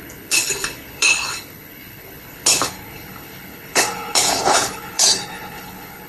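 Metal slotted spoon and a plate knocking and scraping against a metal kadhai while nuts are tipped in and stirred in ghee: a string of about eight sharp clinks, some ringing briefly.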